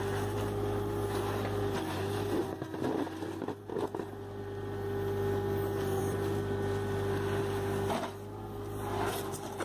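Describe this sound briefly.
Mini excavator's diesel engine running steadily under load, with a steady whine over it, as its bucket churns and scrapes through concrete mix in a wooden mixing bin, giving scattered knocks and scrapes.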